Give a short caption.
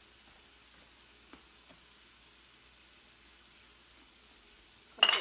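A utensil clinking and scraping against a stainless steel frying pan as sauce is stirred.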